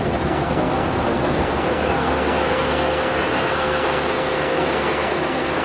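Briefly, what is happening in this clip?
Side-mount blueberry harvester working a row of bushes: a tractor engine runs steadily under a dense, even noise from the shaker rods beating the bushes. The sound holds level throughout.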